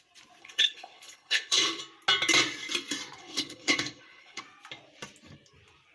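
Stainless-steel pressure cooker lid being set on the pot and locked shut: metal scraping and clanking with a few sharp clicks, loudest in the middle, then quiet.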